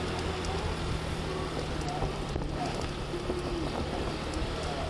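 Motorcycle riding in traffic: a steady engine hum under heavy wind and road noise on the microphone, with one sharp click about two and a half seconds in.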